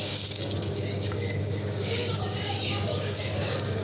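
Wet squishing and light splashing of water as a hand presses soaked lentil dumplings against a steel bowl to squeeze the water out of them, loudest in a short splash just after the start, over a steady low hum.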